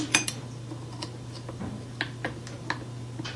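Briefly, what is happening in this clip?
Small metallic clicks and clinks as a metal blade is fitted into the tool-free blade clamp of a Hercules brushless reciprocating saw.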